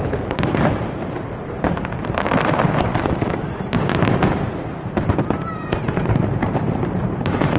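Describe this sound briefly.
Aerial fireworks barrage: a continuous, rapid run of shell bursts and crackling, with many sharp bangs close together.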